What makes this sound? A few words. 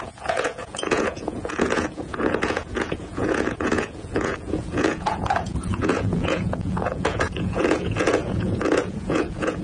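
chalk chewing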